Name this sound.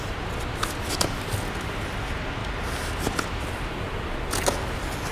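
handling noise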